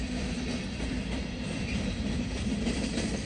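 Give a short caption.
A freight train of loaded steel-coil cars rolls past at close range with a steady heavy rumble and the clack of wheels over the rails.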